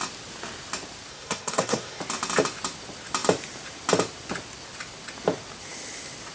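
Irregular light clicks and taps, some in quick runs, as a small paintbrush dabs and strokes epoxy onto the wooden firewall of a model airplane, with hand handling of the fuselage.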